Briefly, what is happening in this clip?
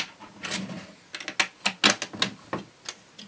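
Irregular light clicks and taps of hands handling a 3D-printed plastic vise body and its small metal hardware while fitting another M4 bolt.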